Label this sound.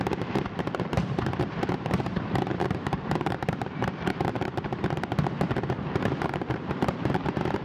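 fireworks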